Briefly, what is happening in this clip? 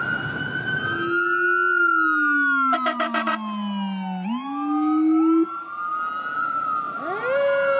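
A run of emergency-vehicle sirens, cut one after another. First a slow rising wail over traffic.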